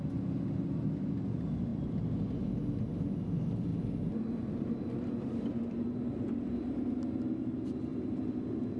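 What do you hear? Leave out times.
Heavy tractor's diesel engine heard from inside the cab while it drives over and compacts chopped maize on the silage clamp.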